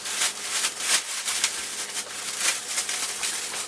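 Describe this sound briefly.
Black plastic bin bag crinkling and rustling in irregular crackles as it is handled and tipped out, emptying a load of clothes.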